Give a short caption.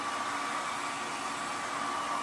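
Handheld blow dryer running steadily: a constant rush of air with a steady whine over it, blowing hot air onto wax crayons to melt them.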